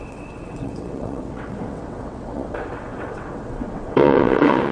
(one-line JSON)
{"title": "Berlin Bürknerstr., backyard window - new years eve", "date": "2009-12-31 23:30:00", "description": "new years eve, fireworks 30 min before midnight, snowing", "latitude": "52.49", "longitude": "13.42", "altitude": "45", "timezone": "Europe/Berlin"}